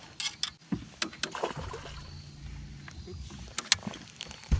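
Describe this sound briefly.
A run of sharp clicks and knocks from handling gear on a fishing boat.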